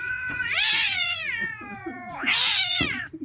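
16-year-old calico cat yowling twice in hostility: a long drawn-out call that falls in pitch, then a shorter one, both harsh at their loudest.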